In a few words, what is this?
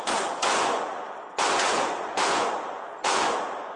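gunshot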